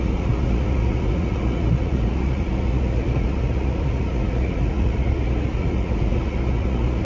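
Steady low rumble and hiss of outdoor background noise, with a faint knock about two seconds in.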